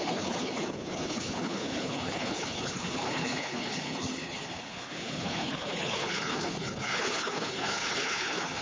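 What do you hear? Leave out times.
Trains passing at speed: a freight train running by.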